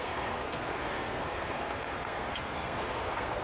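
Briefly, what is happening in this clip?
A large flock of starlings keeps up a dense, steady chatter.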